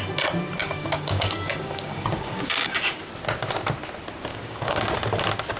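Light, irregular clicks and taps of hands handling and fitting the plastic frame, solar panel pieces and cables of a Guardian acoustic monitoring device on a tabletop, one click a little louder about halfway through.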